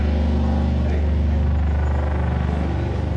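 A loud, steady low drone played over a club PA as part of a pre-show intro recording. It sits between spoken emergency-alert announcements.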